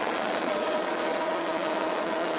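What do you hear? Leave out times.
ATV electric winch running steadily under load, winding in its cable to lift a Moose RM5 snow plow blade; a steady mechanical whine that starts suddenly a moment in.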